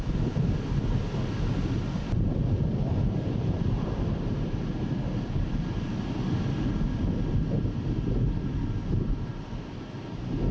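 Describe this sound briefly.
Jet engines of a Tu-160 bomber, four Kuznetsov NK-32 turbofans, running at low power on the ground as it taxis. A steady heavy rumble carries a faint high turbine whine.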